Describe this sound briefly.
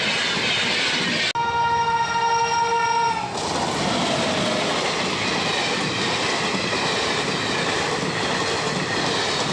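Passenger train coaches rushing past at speed, with steady rail rumble and wheel clatter over the track.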